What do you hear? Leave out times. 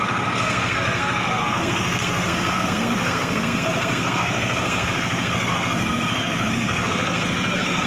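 Police SUV engines running as a convoy moves off slowly, with indistinct voices over a steady engine hum.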